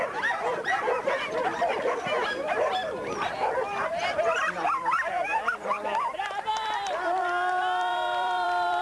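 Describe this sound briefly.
Border collie barking rapidly and repeatedly through an agility run, mixed with a person's shouted calls.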